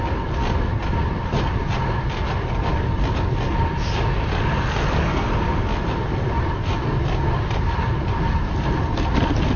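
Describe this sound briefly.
Road bicycle being ridden: a steady rumble of wind on the microphone and tyres on the road, with many small irregular knocks and rattles from the road surface.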